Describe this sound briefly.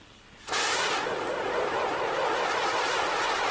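Firework sun wheel (Strahlensonne) burning.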